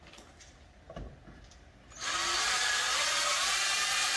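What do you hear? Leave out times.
Cordless drill running under load, boring a rivet hole through a front canard.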